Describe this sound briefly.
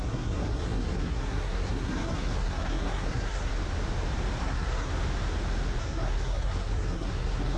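Steady rumble of a car driving at speed: wind buffeting the microphone over tyre and road noise, unchanging throughout.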